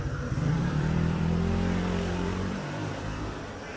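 A motor vehicle engine running close by, revving up about half a second in, holding a steady higher pitch, then dying away near three seconds in, over general street noise.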